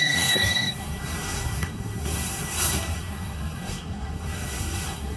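Freightliner semi-truck dashboard warning buzzer at key-on with the engine off, sounding one steady high tone that stops about half a second in. A low steady rumble continues underneath.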